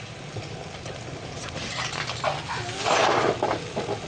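Water spinach stir-frying in a wok, with a louder burst of sizzling about three seconds in over a steady low hum.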